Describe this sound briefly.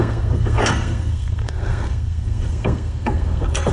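Small steel parts of a shotgun sidelock clicking and clinking as they are pressed and fitted into the action by hand.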